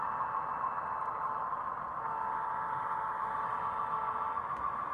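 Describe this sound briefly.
A model diesel locomotive's DCC sound decoder plays the engine running through the loco's small speaker, growing louder as it gets under way.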